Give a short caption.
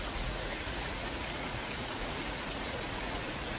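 Outdoor ambience of insects keeping up a steady high chirring.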